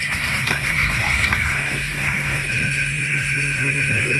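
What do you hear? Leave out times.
Night insects chirring in a steady, high-pitched chorus, with a few faint clicks over it.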